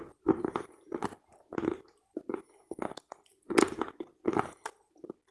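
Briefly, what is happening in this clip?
Close-miked crunchy chewing of dry pressed clay 'halva' (edible kaolin clay) in a steady run of short crunches.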